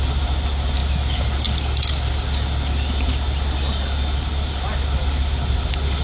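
Steady low hum of a vehicle engine idling, heard from inside the parked van's cab, with a few faint clicks.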